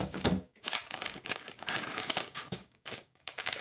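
Shiny plastic blind bag crinkling as it is squeezed and turned over in the hands, an irregular run of sharp crackles with a brief pause near the end.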